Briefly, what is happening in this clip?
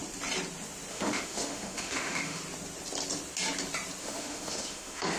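Moong dal fritters frying in hot oil in a kadhai with a steady sizzle, while a perforated metal skimmer scrapes and clinks against the pan as they are turned and lifted out, with several sharp clinks.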